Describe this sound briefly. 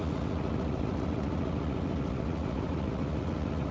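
Beko washing machine on a fast spin: a loud, steady drone of motor and drum with a fast regular beat and a few faint clicks.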